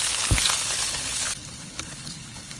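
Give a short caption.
Lamb pieces frying in hot butter in an aluminium mess tin.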